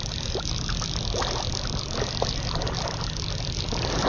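River current rushing and splashing around a wading angler's legs, with a steady high hiss and wind rumbling on the camera microphone.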